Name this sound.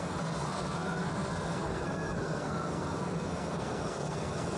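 jet engine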